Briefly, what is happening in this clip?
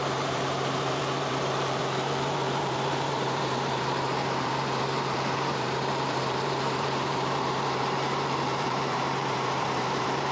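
Helicopter in cruising flight heard from inside the cabin: a steady low drone from the rotor and engine over a constant rushing noise, unchanging in pitch and level.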